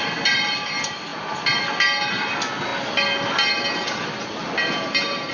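Steam locomotive's bell ringing about twice a second as the locomotive passes close by, each sharp strike ringing on, over the rumble of the train.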